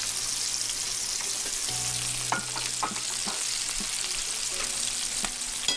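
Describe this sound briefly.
Chicken wings coated in flour and cornstarch deep frying in hot oil in a pan, giving a steady sizzle.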